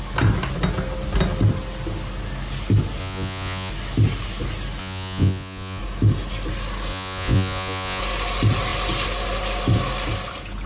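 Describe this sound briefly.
Flour and tomato paste sizzling in hot oil in an enamelled cast-iron pot while being stirred with a spatula.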